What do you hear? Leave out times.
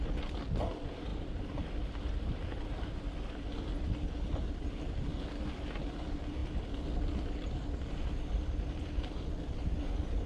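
Poseidon X Ambition gravel bike rolling fast over a sandy, gravelly dirt road: steady tyre crunch and rattle of the bike, with wind on the microphone.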